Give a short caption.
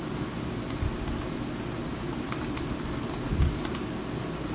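Keys clicking on the OneGx1 mini laptop's small keyboard, pressed one at a time by a single typing hand at an irregular pace, with a few duller thumps, over a steady low hum.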